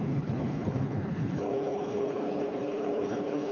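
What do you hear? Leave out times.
Inside a small propeller plane's cabin: steady engine and propeller noise on the approach.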